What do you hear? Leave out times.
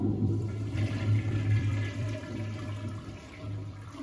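Sloan flushometer toilet flushing.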